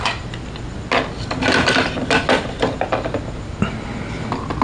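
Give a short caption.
Hard plastic toy pieces of a Thomas & Friends Tidmouth Sheds playset clicking and clacking as the vehicles are pushed into the sheds and the hinged shed ramps are handled, in irregular clusters.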